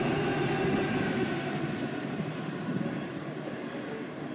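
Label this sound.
freight train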